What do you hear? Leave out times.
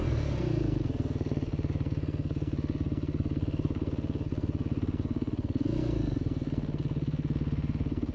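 Enduro dirt bike engine running under the rider, its revs rising and falling again and again with short bursts of throttle.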